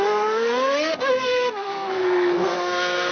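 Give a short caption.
Formula 1 racing engines at high revs. A Ferrari F1 engine is blipped several times.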